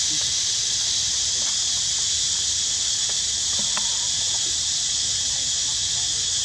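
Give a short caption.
Steady, high-pitched chorus of insects with a fine rapid pulse, swelling a little at times, over a low rumble.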